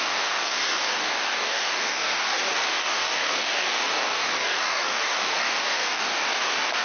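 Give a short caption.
Steady, even rushing ambience of tropical forest.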